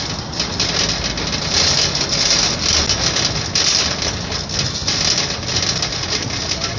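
Metal shopping cart rattling and its wheels rolling over wet concrete as it is pushed, a steady clattering hiss that grows louder in the middle.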